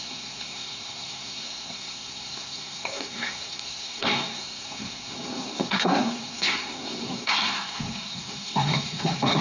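Chopped onion, ginger and garlic sizzling softly in a frying pan on a gas hob. A few sharp clicks and taps come in the middle. Near the end a spoon scrapes and knocks in the pan as the mixture is stirred.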